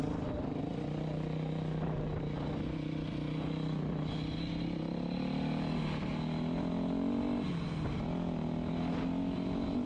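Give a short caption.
Yamaha YZ250 two-stroke dirt bike engine, heard from the rider's seat.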